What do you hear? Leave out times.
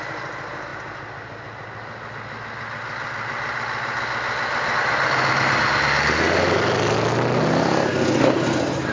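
Heavy truck diesel engines revving hard through loud exhaust pipes.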